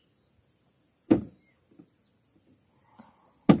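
Two sharp knocks about two and a half seconds apart, over a steady high insect drone.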